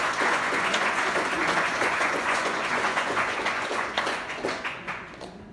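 Audience applauding with many hands clapping, tapering off and dying away about four and a half to five and a half seconds in.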